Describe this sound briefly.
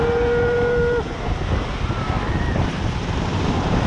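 Snow tubes sliding fast down a groomed snow lane: a loud, steady rush of wind on the microphone and tube-on-snow hiss.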